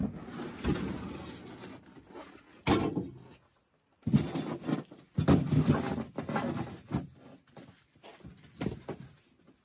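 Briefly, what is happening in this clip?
A plastic pull sled loaded with firewood dragged scraping over snow.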